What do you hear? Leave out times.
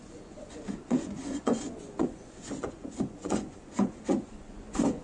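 Wooden boards being handled and fitted together.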